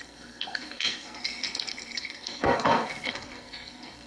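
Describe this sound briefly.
Toppo cream-filled biscuit sticks being bitten and chewed: a few sharp, crisp snaps.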